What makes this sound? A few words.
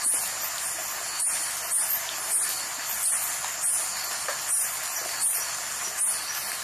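insect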